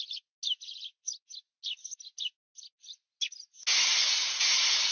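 Small birds chirping in quick, short, high calls. About four seconds in, a loud steam hiss cuts in, then fades away.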